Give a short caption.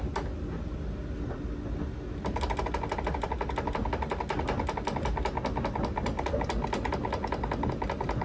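Sonoff 4CH Rev2 smart switch clicking repeatedly and irregularly, its channel relays and push buttons, from a unit that is hanging.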